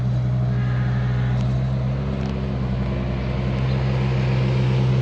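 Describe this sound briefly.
Kubota U17 mini excavator's diesel engine running steadily at working speed, a constant low drone while it digs.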